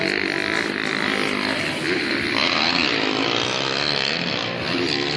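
Racing vehicle engine revving, its pitch rising and falling several times over a steady wash of noise.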